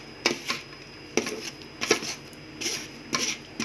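Steel spoon scraping and clinking against a fine wire-mesh strainer, pressing and gathering fresh milk curds to squeeze out the whey. The strokes come about ten times, irregularly, roughly two a second.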